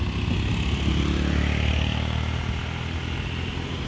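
Motorcycles passing close by on a wet road, their engines swelling to a peak between one and two seconds in, then fading away.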